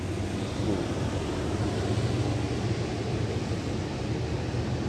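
Car driving through deep floodwater: a steady wash of water churning and splashing along the car's side, with a low engine hum underneath.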